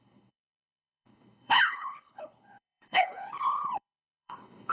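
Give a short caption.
A dog whimpering and yelping in four short bouts, each a high call that rises and falls in pitch.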